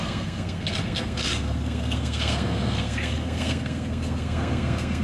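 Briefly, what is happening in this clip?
Volkswagen Amarok's four-cylinder TDI diesel engine running at low revs as the pickup crawls over steel ramps, its note rising and falling under load.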